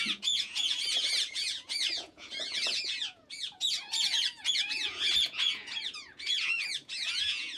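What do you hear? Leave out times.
A flock of Indian ringneck parakeets squawking and calling continuously, many high-pitched calls overlapping into a steady din.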